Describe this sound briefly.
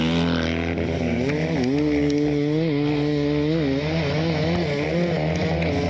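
Enduro dirt bike engines revving hard under load, pitch rising and falling with the throttle.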